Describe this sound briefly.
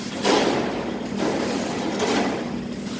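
Thin cut steel sheet scraping and rattling in a few swells as it is slid and lifted off the plasma cutting table's metal bed, over a steady low hum.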